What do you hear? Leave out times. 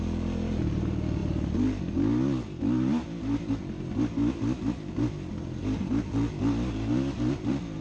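Dirt bike engine revving up and down under throttle as it is ridden.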